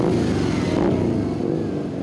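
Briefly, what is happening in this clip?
Engines of many motorcycles riding past close by one after another, each revving up and dropping in pitch as it goes by.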